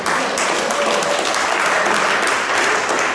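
An audience in a room applauding: many hands clapping together at a steady level.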